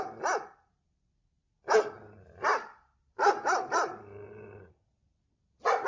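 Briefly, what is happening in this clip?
A run of different bird calls.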